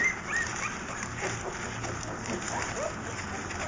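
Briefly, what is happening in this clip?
Twelve-day-old Scottish terrier puppies squeaking and whimpering: many short, high, rising squeaks, scattered and overlapping.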